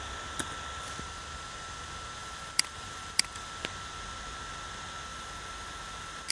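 A computer mouse clicking about five times, the clicks spread out over a few seconds, over a steady background hiss and low hum with a faint steady high whine.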